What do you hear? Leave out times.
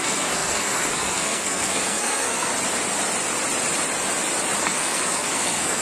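Torrential monsoon rain pouring down steadily: a dense, even hiss with no let-up.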